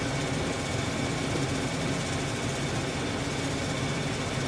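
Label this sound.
tractor engine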